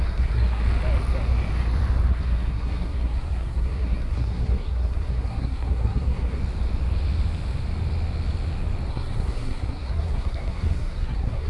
Walk in the park, Traffic noise is very noticeable Park
Kaohsiung City, Taiwan, May 2014